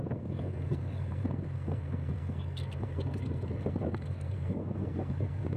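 Wind buffeting the microphone: a loud, steady rumble, with a few faint clicks about two and a half seconds in.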